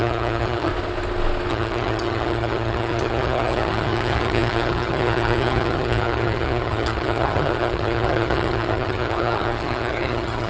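A steady mechanical hum with a low rumble underneath.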